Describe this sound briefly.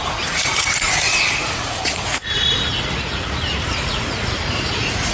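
Birds chirping in the background over a steady low outdoor rumble.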